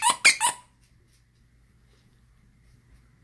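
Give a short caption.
Plush hedgehog squeaky toy squeaking as a dog bites down on it.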